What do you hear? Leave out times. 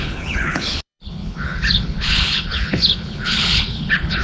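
Small birds chirping and calling, faint, in short repeated chirps and trills over a quiet outdoor background.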